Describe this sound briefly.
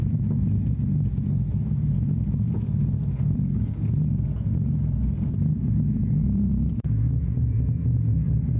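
Car engine and road rumble heard from inside the cabin while driving, a steady low drone that stays loud throughout.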